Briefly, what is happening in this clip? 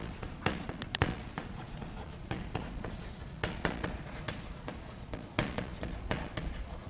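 Chalk writing on a chalkboard: a faint, irregular run of short taps and scratches as letters are written stroke by stroke.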